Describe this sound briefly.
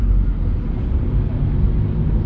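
Busy city street traffic.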